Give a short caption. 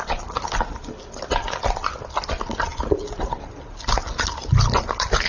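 Golden retriever chewing soft cooked kabocha squash fed from a person's hands: wet smacking and irregular mouth clicks.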